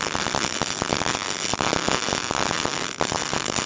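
MIG welding arc crackling steadily as a bead is pushed along 15 mm thick steel plate, then cutting off suddenly near the end when the torch trigger is released.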